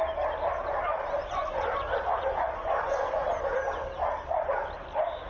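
Many dogs at a boarding kennel barking at once, a continuous, overlapping chorus with no break.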